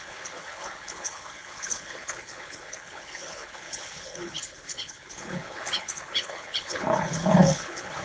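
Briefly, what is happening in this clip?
Cape buffalo herd at a waterhole.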